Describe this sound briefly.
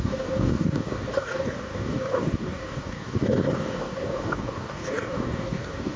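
Muffled underwater noise picked up by a submerged camera: uneven low water rushing and sloshing, with a faint steady hum underneath and a few sharp knocks.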